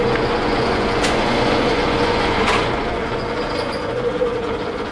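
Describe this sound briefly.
Metal lathe running with a steady hum while a wire brush is held against the freshly cut thread on the spinning workpiece to deburr it, with a couple of sharp clicks.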